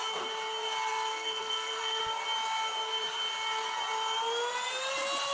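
Russell Taylors cordless stick vacuum cleaner running while its nozzle is pushed over a carpet rug: a steady motor whine that rises slightly in pitch about four and a half seconds in.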